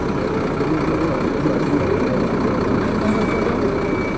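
Engine running steadily, with faint short beeps repeating from about three seconds in.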